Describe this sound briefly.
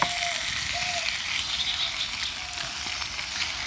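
Onion and spice masala sizzling as it fries down with a little water in a nonstick pan, with a few light knocks of a silicone spatula against the pan.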